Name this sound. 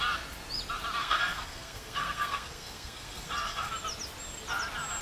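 waterfowl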